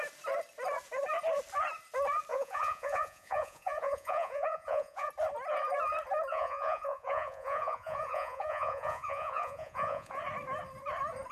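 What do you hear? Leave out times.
A pack of beagles baying on a rabbit's trail, many voices overlapping in a continuous chorus.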